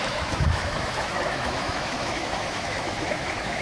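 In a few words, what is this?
stream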